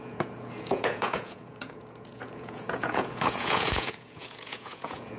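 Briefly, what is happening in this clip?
Plastic shrink wrap being torn and peeled off cardboard trading-card boxes, crinkling and crackling in irregular bursts with sharp clicks as the wrap is pulled and crumpled.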